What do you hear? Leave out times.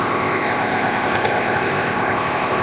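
Steady hum and hiss with a faint high whine running through it, broken by a few light clicks.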